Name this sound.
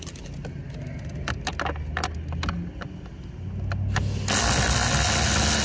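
electric ratchet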